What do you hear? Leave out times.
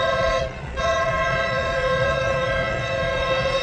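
A two-tone horn sounded in three long blasts.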